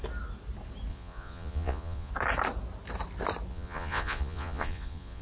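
Footsteps crunching on a forest path: a few quiet steps, with the loudest crunches in the middle.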